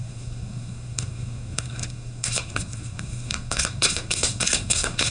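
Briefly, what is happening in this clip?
A tarot deck being shuffled by hand.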